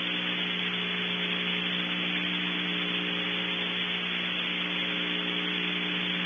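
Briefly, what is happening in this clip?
Steady electrical mains hum and hiss from a nest-cavity camera microphone.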